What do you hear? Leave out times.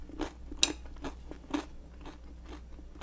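Close-miked chewing of crisp raw vegetables, mainly raw cabbage.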